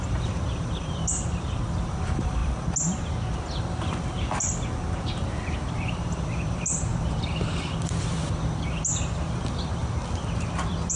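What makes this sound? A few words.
bird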